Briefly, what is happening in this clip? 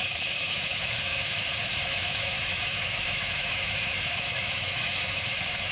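Diesel engines of heavy site machinery running steadily.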